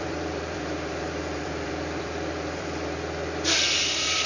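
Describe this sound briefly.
Antique Belsaw circle sawmill running steadily, its drive and blade giving a constant hum with a few faint clicks.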